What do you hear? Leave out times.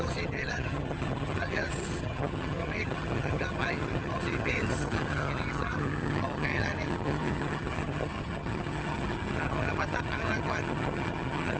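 Yamaha motorcycle engine running steadily at cruising speed, about 40 km/h, with voices heard over it.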